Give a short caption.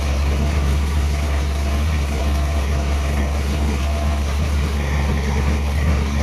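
Large log band sawmill machinery running with a steady low drone.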